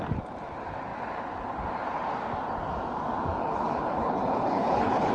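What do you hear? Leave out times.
A vehicle passing on the road.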